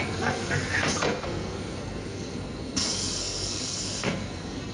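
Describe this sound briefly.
Biodegradable film blowing machine's winder running: a steady mechanical hum with a faint high tone, broken by scattered clicks and knocks.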